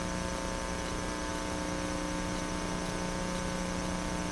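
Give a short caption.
Steady electrical hum with a faint hiss, a set of unchanging tones and no other sound: the background hum of a silent archival film transfer.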